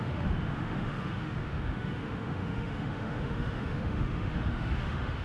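A stuck SUV's engine running under steady throttle while its wheels spin in deep snow, a held whine over a dense rushing noise: the tyres have no grip.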